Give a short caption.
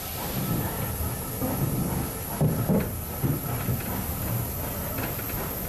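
Railway carriage wheels running along the track, heard from the side of the moving train.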